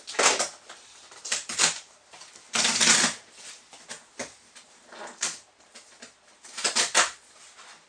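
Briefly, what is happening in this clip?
Cardboard shipping box being opened and handled by hand: scattered knocks, scrapes and rustles of cardboard.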